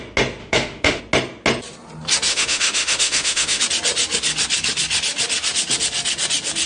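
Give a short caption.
Wooden handle of a billhook being sanded.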